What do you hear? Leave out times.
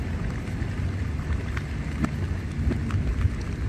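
Steady rain falling on a tent's fabric, heard from inside the tent, with many single drops ticking through the even hiss.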